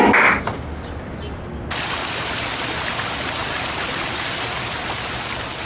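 Voices and clapping cut off within the first second. After a brief near-silence, a faint steady rush of water sets in, from the rock waterfall spilling into a garden swimming pool.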